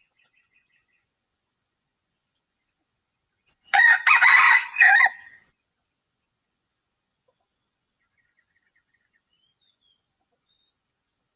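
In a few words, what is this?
rooster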